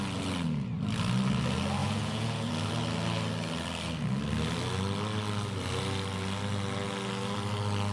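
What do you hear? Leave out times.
Several demolition derby cars' engines revving hard together, their pitch rising and falling again and again.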